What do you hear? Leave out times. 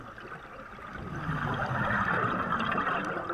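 Scuba diver breathing through a regulator underwater: a few short hissing inhalations alternate with longer bubbling exhalations.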